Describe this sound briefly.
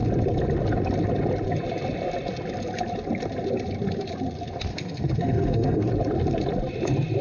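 Scuba divers' exhaled breath bubbling out of their regulators, heard underwater.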